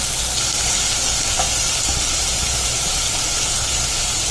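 Chopped onions frying in hot oil in a non-stick pan, sizzling steadily as chopped tomatoes and green chillies are scraped in from a steel bowl with a spatula, with a couple of faint taps.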